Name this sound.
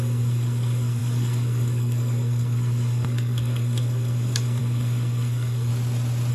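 kitchen appliance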